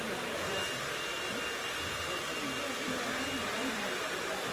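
Busy hair salon background: a steady rushing noise with indistinct voices of people talking, and a faint high steady whine.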